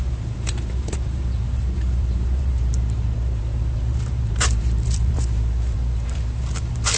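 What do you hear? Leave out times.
Knife cutting into young bamboo shoots, with sharp snaps and cracks as the shoots and their husks are cut and broken off, and rustling of dry leaf litter. A steady low hum runs underneath throughout.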